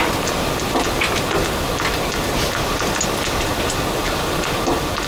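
Wood fire crackling inside a homemade wood stove: irregular pops and snaps, a few each second, over a faint hiss.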